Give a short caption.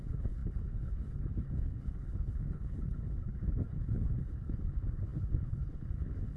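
Kawasaki Versys 650's parallel-twin engine running steadily at road speed, mixed with wind rumbling on the bike-mounted camera's microphone.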